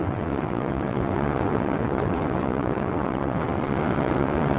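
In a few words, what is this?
ocean waves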